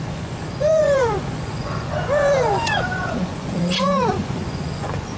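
Young macaques giving three faint, short coos, each rising then falling in pitch; the middle one is two calls overlapping. A sharp click comes just as the third coo starts.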